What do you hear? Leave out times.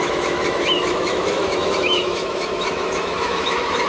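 Cattle mooing.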